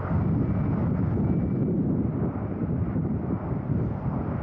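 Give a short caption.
Jet engines of a Boeing 787 on the runway, a steady rumbling roar mixed with strong gusting wind on the microphone.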